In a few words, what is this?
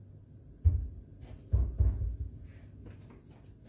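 kitchen handling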